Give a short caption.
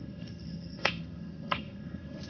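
Kitchen utensils and dishes being handled: scattered light clicks and knocks, irregularly spaced.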